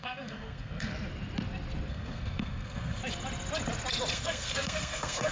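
A basketball bouncing on an outdoor hard court: separate sharp bounces a second or more apart, coming closer together near the end, with players' voices in the background from about halfway.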